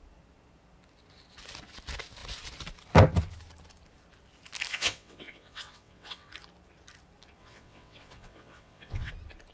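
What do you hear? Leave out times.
Crisp bites and crunching into thin edible sheets made to look like coloured paper, with chewing close to the microphone. There are about half a dozen sharp snaps spread apart with quieter stretches between them.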